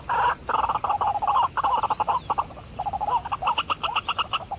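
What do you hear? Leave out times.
Fowl clucking.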